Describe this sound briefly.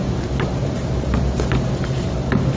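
Basketball bouncing on a concrete court.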